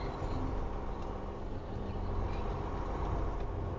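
Semi-truck's diesel engine running steadily as the truck rolls slowly, heard from inside the cab, the sound sitting low in pitch.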